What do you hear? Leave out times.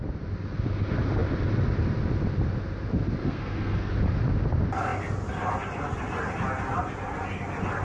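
Gill-net fish tug underway on open water: a steady engine rumble under wind and spray rushing along the hull.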